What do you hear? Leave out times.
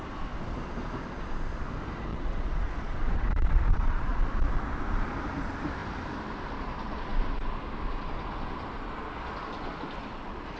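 Wind buffeting the microphone in gusts, heavy low rumbling that swells and fades, over the steady noise of road traffic crossing the bridge.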